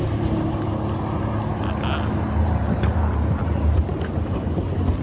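Wind buffeting the microphone and water sloshing around a pedal boat, with a steady low engine hum from a nearby boat that fades out about halfway.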